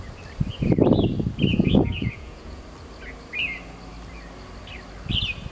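Red-whiskered bulbul calling: several short, quick, whistled chirps, some in little groups. For a second or so after about half a second in, a louder low rumble runs under the calls.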